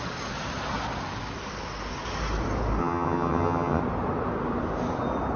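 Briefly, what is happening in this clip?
Road traffic with a city bus's diesel engine running as it pulls past close by, cars passing alongside.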